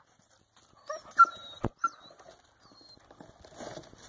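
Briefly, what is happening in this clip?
Dogs whining and yipping excitedly in short spells, with scratching and rustling in dry leaves, as they hunt a chipmunk hiding under a log.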